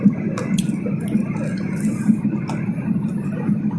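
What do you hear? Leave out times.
Steady low drone inside a jet airliner's cabin during descent, the engine and airflow noise heard at a window seat, with a few faint clicks.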